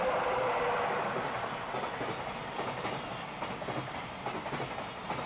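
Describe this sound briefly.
Electric freight train of container wagons passing close by at speed.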